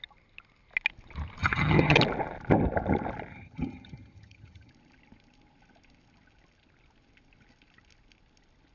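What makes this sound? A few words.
water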